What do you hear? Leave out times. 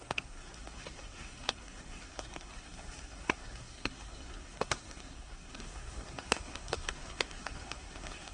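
Steady rain, with irregular sharp drops tapping on an umbrella overhead. A few faint high chirps come and go.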